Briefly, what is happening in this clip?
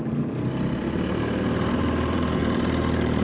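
Small boat's outboard motor running at low revs with a steady hum.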